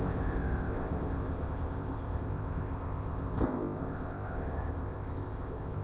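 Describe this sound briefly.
Bajaj Dominar 400's single-cylinder engine running at low speed, with steady road and traffic noise around it.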